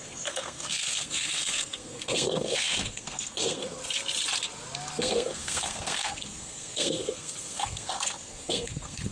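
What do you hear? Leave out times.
Small plastic toy crane truck being handled: irregular clicks, knocks and rattles as its plastic boom arm and parts are moved and the toy is turned in the hands.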